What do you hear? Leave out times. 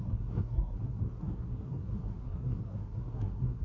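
Car driving at about 30 mph, heard from inside the cabin: a steady low rumble of road and engine noise.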